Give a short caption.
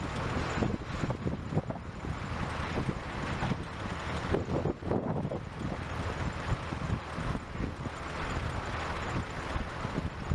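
Caterpillar C15 inline-six turbo diesel engine of a 2005 International 9400i dump truck, running steadily.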